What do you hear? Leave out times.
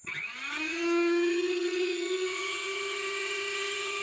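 Table-mounted wood router switched on: its motor spins up with a fast rising whine and settles into a steady high whine.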